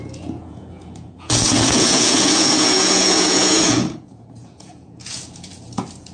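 Electric mixer-grinder (mixie) running in one short burst of about two and a half seconds, grinding dry roasted peanuts with green chillies and tamarind for peanut chutney. The motor comes on suddenly about one and a half seconds in with a steady high whine, then winds down. Light clicks of the jar being handled come before it.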